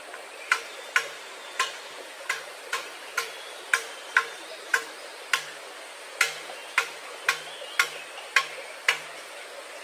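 Footsteps on the stones of a rocky streambed: sharp clacks with a short low knock, about two a second at an uneven walking pace, over a faint steady high hiss.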